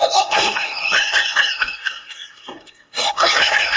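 Laughter in short repeated bursts, breaking off briefly about three seconds in before starting again.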